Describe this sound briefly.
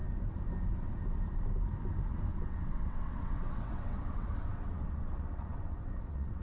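City traffic and tyre noise from a car driving through downtown streets: a steady low rumble.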